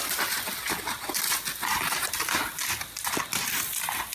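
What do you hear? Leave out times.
A horse's hooves striking soft sand arena footing in quick, irregular hoofbeats.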